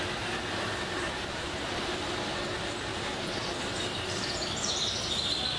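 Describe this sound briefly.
G scale model train running on the layout: a steady mix of rolling and motor noise.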